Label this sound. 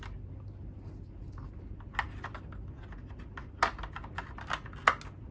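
rail cover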